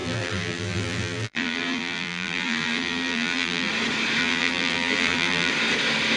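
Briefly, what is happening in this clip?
Nissan Patrol off-road 4x4s revving hard under load as they claw up a slope of loose rock. The sound changes abruptly at edit cuts.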